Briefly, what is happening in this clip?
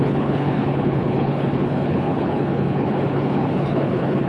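A boat's engine running with a steady low hum under a rushing noise of wind and water.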